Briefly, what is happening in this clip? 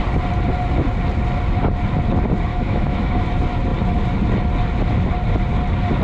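Bicycle riding at speed: a steady rush of wind over the microphone with tyre and road rumble and a steady hum.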